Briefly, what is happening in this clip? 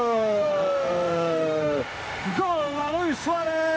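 A football commentator's drawn-out goal shout.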